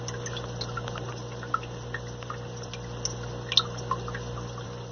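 Steady low hum with faint, irregular water drips and plinks scattered through it.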